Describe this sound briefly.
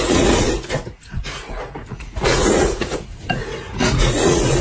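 A person slurping hot and sour glass noodles up from a bowl of soup: about three long, loud slurps with short pauses between.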